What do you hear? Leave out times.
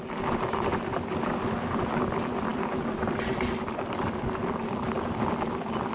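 Wheelchair wheels rolling over a crushed-shell gravel path, crunching and crackling, with a steady hum underneath.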